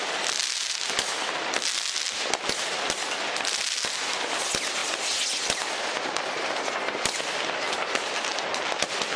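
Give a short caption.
Many consumer fireworks rockets and firecrackers going off at once all across a city: a dense, unbroken crackle of bangs and pops, many at a time, with no pause.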